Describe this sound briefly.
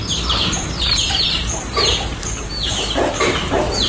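Birds chirping in quick runs of short, high, falling notes, one run after another throughout.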